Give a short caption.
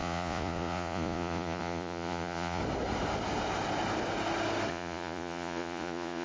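New Holland T7 tractor pulling a loaded silage trailer through floodwater and out onto a muddy track: the engine running under load over a steady wash of splashing water and tyre noise.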